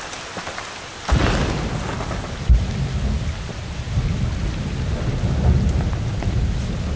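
Steady rain hiss, with a deep rumble that sets in suddenly about a second in and runs on, and one heavy boom about a second after that.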